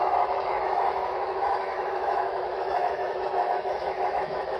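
HO scale model train cars rolling along the track: a steady, fine clatter of small wheels on the rails.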